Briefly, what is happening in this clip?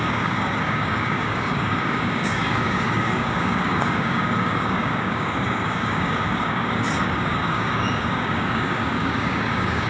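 Boat engine running steadily, a constant drone heard from on board.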